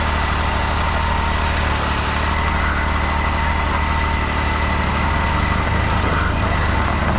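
Can-Am Maverick X3 side-by-side's turbocharged three-cylinder engine running at a steady, even pitch, with a constant high whine over a deep drone.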